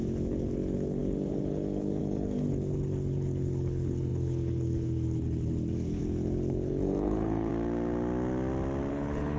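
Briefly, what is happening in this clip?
KTM 1290 Super Adventure R's V-twin engine and exhaust under way, its pitch rising and falling with the throttle through bends. There are several brief drops in revs.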